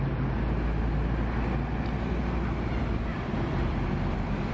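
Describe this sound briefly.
Diesel engines of a procession of large farm tractors passing close by on a road, a loud steady low drone.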